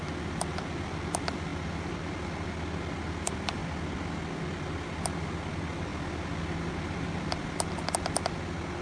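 Short, sharp clicks of a Bushnell trail camera's keypad buttons, pressed now and then while stepping through the clock setting, with several in quick succession near the end. Under them runs a steady low hum.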